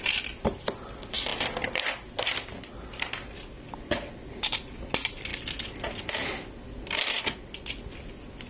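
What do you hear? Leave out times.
LEGO plastic pieces clicking and rattling under the hands as plates are pressed onto a train car's baseplate: an irregular run of small clicks with short rustles and scrapes.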